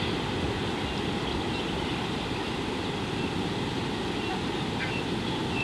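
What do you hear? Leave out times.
Steady outdoor ambience with a low rumble.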